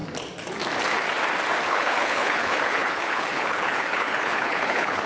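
Audience clapping: a few scattered claps, then steady applause from about half a second in.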